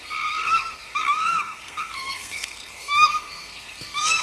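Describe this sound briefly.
Monkeys calling.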